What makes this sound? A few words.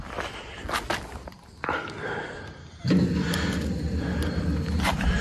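fuel pump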